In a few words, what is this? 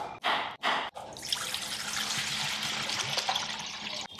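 knife chopping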